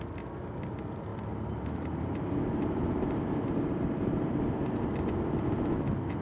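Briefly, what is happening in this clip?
Detroit Diesel Series 60 diesel engine of a 2002 MCI D4500 coach, heard from on board, running steadily.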